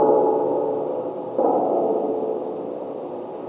contact microphones on abandoned watertower. prbably some branch touches it making sounds
Grybeliai, Lithuania, 24 February 2018, 14:10